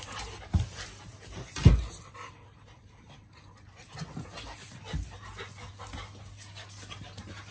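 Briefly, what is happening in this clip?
A chow chow puppy and a St Bernard puppy play-fighting: panting and scuffling, with scattered sharp thumps.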